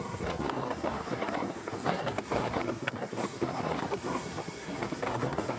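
Small motorised fishing boat running at speed over open sea: wind buffeting the microphone over the rush of water along the hull and the running engine, a steady loud noise with gusty swells.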